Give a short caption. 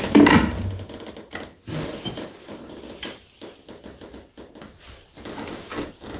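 Hand tools clinking and knocking on a scooter's variator: a ratchet on the variator nut and an adjustable spanner wedged against the fan fins.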